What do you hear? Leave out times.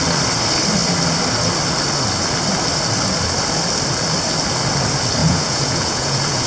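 Lawn sprinkler on a garden hose spraying water: a steady, even hiss.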